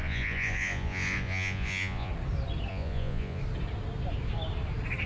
Zhongshan Park, 羅東鎮集祥里 - Walking through the park
Walking through the park, Traffic Sound, Birdsong sounds
Sony PCM D50+ Soundman OKM II